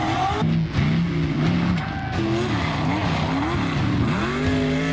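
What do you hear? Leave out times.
Rock bouncer buggy engines revving hard, the pitch swooping up and down again and again as the throttle is worked on a dirt hill climb.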